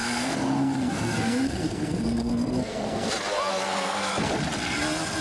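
Car engine revving hard as it is driven off-road, its pitch wavering up and down and changing sharply a few times.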